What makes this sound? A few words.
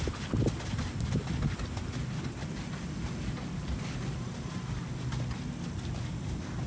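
horse hooves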